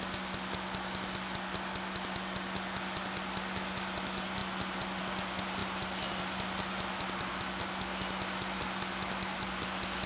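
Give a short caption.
Steady low electrical hum under a faint hiss.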